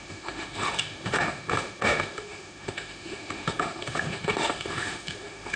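A person chewing and smacking while eating pork and rice by hand, with irregular wet clicks of the mouth. A sharp click about one and a half seconds in is the loudest sound.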